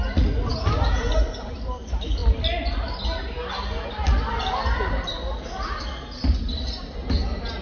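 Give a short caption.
Basketball bouncing on a wooden gym floor during play, in a large sports hall.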